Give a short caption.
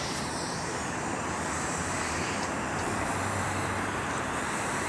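Steady machine-like noise of spray polyurethane foam being applied with a hose-fed spray gun.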